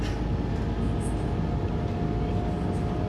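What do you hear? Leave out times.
Scania articulated bus heard from inside the cabin while driving: a steady engine and road rumble with humming drivetrain tones, and now and then a sharp click or rattle from the body.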